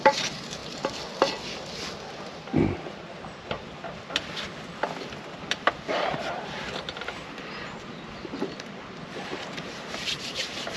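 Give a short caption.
A fork clinking and scraping against metal frying pans as bacon is lifted out and laid on toast, over a faint sizzle of frying.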